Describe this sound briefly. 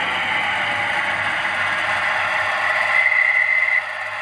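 OO gauge model train running: the locomotive's electric motor and gears whirring and the wheels running on the track, continuous throughout.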